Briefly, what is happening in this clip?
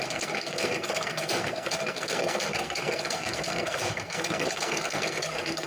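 Domestic sewing machine running steadily and fairly faintly, its needle stitching rapidly as it fills a flower with resham (silk) thread in free-motion embroidery.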